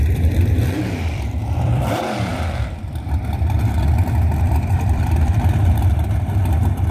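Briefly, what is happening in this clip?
601-cubic-inch big-block Ford V8 of a bracket-racing dragster idling loudly at the starting line, with another dragster's engine running alongside.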